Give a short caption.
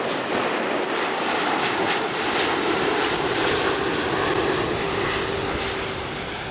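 Boeing 747-8 freighter's four GEnx turbofan engines as the jet flies past low on final approach with its gear down.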